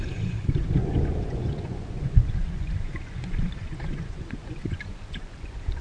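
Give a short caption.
Underwater breathing of a scuba diver.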